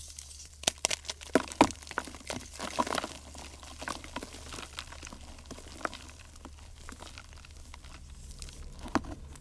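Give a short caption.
Blocks of dyed, reformed gym chalk being pressed and crumbled by hand, giving irregular crunches and crackles of breaking chalk and powder.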